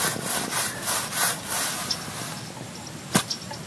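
A dog sniffing in quick, faint strokes, about five a second, fading after about two seconds, with one sharp click about three and a half seconds in.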